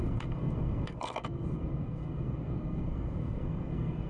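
Lorry engine and road noise heard inside the cab, a steady low drone. A few sharp clicks or knocks come about half a second in and again just after a second.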